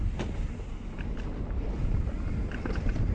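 Wind buffeting the microphone and tyre rumble from a mountain bike rolling along a dirt singletrack, with one sharp click a little under half a second in and a few light ticks later.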